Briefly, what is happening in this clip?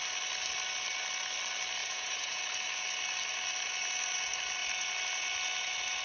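Ryobi cordless impact driver running steadily with no load, a constant high motor whine, while drenched by a water spray that hisses over it.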